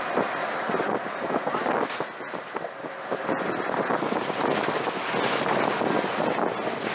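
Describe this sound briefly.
Interior of a Scania OmniCity (CN94UB) single-deck bus under way: loud, irregular rattling and knocking of its body and fittings over steady road and engine noise, the rattles of an old, worn bus.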